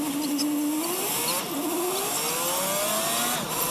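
Truck diesel engine accelerating, heard from inside the cab. Its note rises, drops back sharply about one and a half seconds in and again near the end, and climbs again each time, as it shifts up through the gears.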